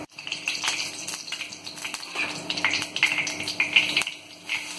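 Ghee sizzling in a hot kadai with many small crackling pops. About three and a half seconds in, grated carrot is tipped into the ghee and fries with a fainter, steady sizzle.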